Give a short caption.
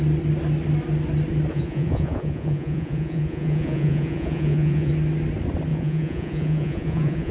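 Boat engine running steadily, a low hum with a slight pulsing beat, over the rush of water and wind.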